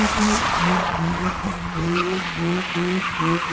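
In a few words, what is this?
car drifting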